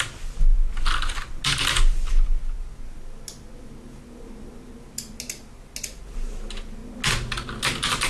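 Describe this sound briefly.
Typing on a computer keyboard: uneven bursts of keystrokes with short pauses between them.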